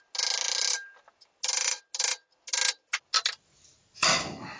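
Pliers biting and twisting on a stuck metal-cased front crankshaft seal in a V8's timing cover: a string of short, harsh metal-on-metal rasps. A single sharp clank comes about four seconds in.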